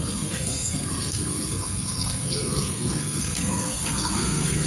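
Small birds chirping now and then over a steady low rumble and a constant high-pitched hiss of outdoor background.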